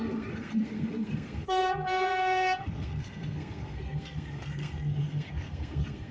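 Freight train of covered BCNA wagons hauled by a WAG-9 electric locomotive rolling past, its wheels rumbling and clattering on the rails. About one and a half seconds in, a single loud locomotive horn blast lasts about a second.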